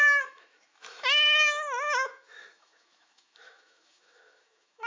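Domestic cat meowing loudly at close range: a long call that ends about half a second in, a longer wavering meow about a second in, and another beginning near the end. These are greeting meows.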